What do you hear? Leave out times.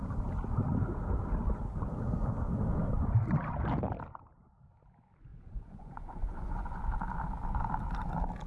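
Muffled underwater water noise from a snorkeler swimming, heard with the microphone submerged in the lake: a steady low rumbling swish.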